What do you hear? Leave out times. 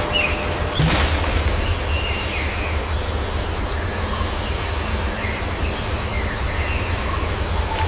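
Rainforest ambience: a steady high-pitched insect-like drone over a low rumble.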